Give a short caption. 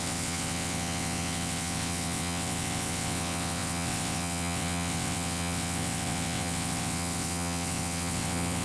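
Band sawmill running as its vertical blade saws lengthwise through a teak log: a steady machine hum with a continuous hiss of the cut over it.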